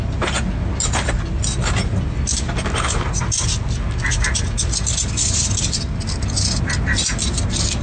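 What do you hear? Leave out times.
Small miniature kitchen utensils being handled and set down: a string of light clicks and clinks.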